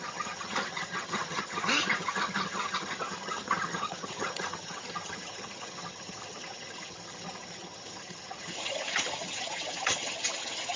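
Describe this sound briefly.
Domestic ducks quacking over water trickling from a bamboo pipe.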